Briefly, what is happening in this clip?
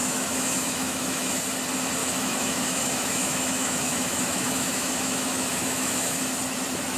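Stationary locomotive running at idle: a steady mechanical drone with a constant low hum and a high hiss that do not change.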